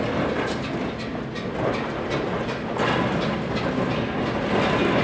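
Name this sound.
diesel locomotive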